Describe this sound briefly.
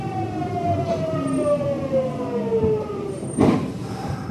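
Hitachi GTO-VVVF traction inverter of a Kintetsu 1026 series train whining in several tones that fall steadily in pitch as the train slows under braking for a station.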